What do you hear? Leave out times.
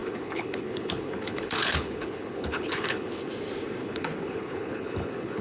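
Plastic lab equipment and banana-plug leads handled on a table: a decade resistance box picked up and set down.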